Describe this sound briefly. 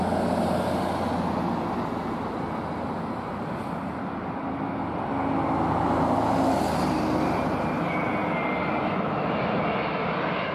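Jet airliners on final approach passing low overhead.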